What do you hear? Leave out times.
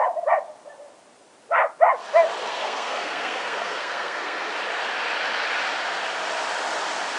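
A dog barking and yelping in short, repeated calls.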